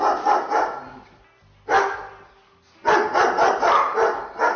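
Dog barking in quick runs: a rapid string of barks, a single bark about two seconds in, then another rapid string from about three seconds in.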